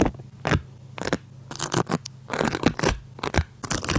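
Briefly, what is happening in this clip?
Paper and stickers being handled on a journal page: quick scraping and tearing strokes.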